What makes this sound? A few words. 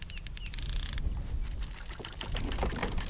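fishing reel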